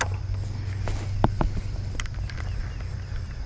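Outdoor ambience: a steady low rumble, a few faint light clicks, and a faint, steady high insect trill.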